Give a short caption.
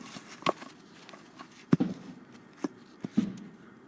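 Schrade SCHF1 fixed-blade knife chopping into a split stick of wood.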